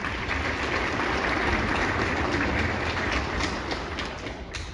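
Audience applauding. It swells at once, holds for a few seconds and dies away about four and a half seconds in.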